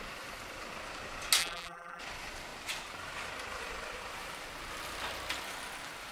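Street ambience: a steady background hiss with a few sharp clacks, the loudest about one and a half seconds in.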